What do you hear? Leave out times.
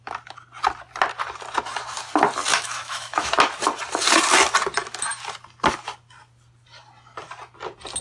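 Small metal rifle parts being handled and scraped by hand.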